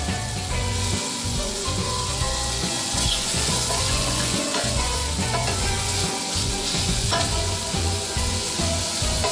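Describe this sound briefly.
Sliced sausage frying in butter and olive oil with garlic and onion in a stainless steel pot, sizzling steadily. A wooden spatula scrapes and knocks against the pot again and again as it is stirred.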